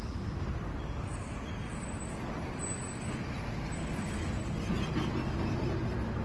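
A city bus running close by amid road traffic: a steady low rumble that grows louder in the second half as the bus pulls in alongside.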